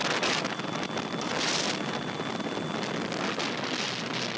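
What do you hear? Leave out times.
RC model Cessna under power, its motor and spinning propeller heard from a phone on the nose as a loud, even rushing noise, mostly propeller wash buffeting the microphone.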